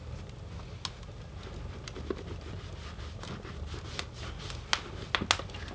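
Cloth rubbing dubbin wax into a leather boot: soft rubbing with scattered sharp clicks and crackles, several of them close together near the end, over a low steady hum.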